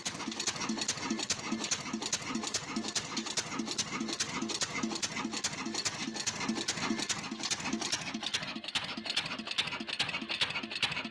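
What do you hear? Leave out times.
22 hp old 'black' stationary diesel engine running at a steady speed, with an even beat of sharp knocks and clatter from its valve gear.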